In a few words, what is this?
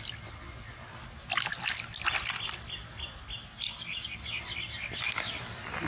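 fish splashing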